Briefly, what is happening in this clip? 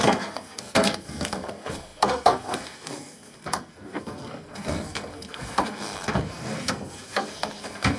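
Irregular knocks, clicks and scraping as a washing machine's plastic hoses are handled and the machine is shifted into place.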